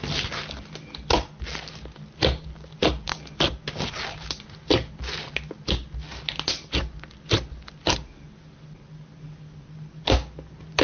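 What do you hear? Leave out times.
Glitter slime, clear slime mixed with makeup and glitter, being kneaded, stretched and poked by hand: a stream of sharp, irregular clicks, pops and crackles.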